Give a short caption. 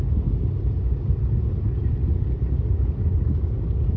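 Ferry engines running with a steady low rumble.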